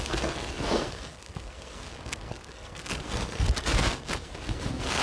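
Polyhive roof being handled and lowered back onto the hive: scattered knocks and rustles, with a low thump as it settles about four seconds in.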